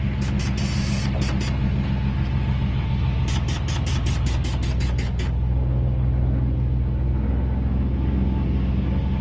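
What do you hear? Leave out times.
Chevy short-bed pickup's engine running steadily at idle, a low even hum, with clusters of short sharp clicks over it.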